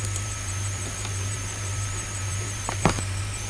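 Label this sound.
electrical hum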